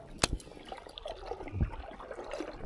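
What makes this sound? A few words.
water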